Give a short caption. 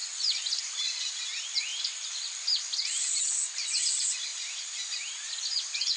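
Wild birds chirping and calling, with many quick downward-sliding notes overlapping, over a steady high hiss.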